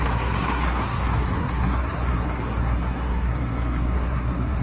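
Steady low rumble and hiss of motor traffic, with no sudden events.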